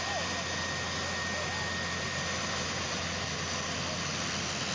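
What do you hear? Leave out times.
Pilatus PC-6 Porter's engine and propeller running as the aircraft taxis, a steady drone with a high whine that rises slightly.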